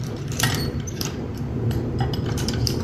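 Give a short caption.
Locking carabiners clinking and clicking against metal bolt hangers as they are clipped in.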